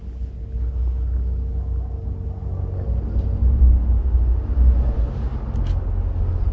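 Tabby kitten purring while being stroked: a steady low rumble that grows louder about half a second in.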